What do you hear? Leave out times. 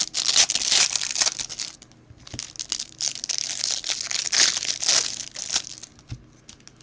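Clear plastic wrapping of a football trading card box crinkling and tearing as it is pulled open by hand, in three bouts with short pauses between them and a couple of light knocks.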